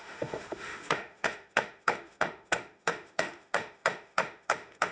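Hammer striking a scrap wood block in a steady run of sharp knocks, about three a second, starting about a second in. The blows tap a laminate floor plank sideways to close its snap-together joint.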